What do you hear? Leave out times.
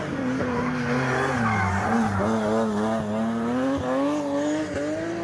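Rally car engine revving hard through a hairpin, its pitch falling and rising repeatedly as the driver brakes, shifts and accelerates.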